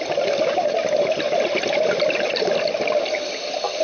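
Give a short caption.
Underwater scuba breathing through a demand regulator.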